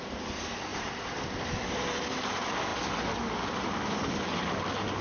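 VW Tiguan SUV sliding past on packed snow under power, its engine pulling and the spinning tyres hissing as they throw up snow. It grows louder as the car passes close, from about two seconds in to a peak near four seconds.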